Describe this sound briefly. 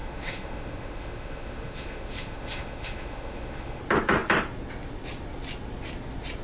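Kitchen handling sounds.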